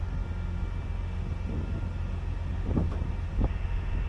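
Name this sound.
truck engine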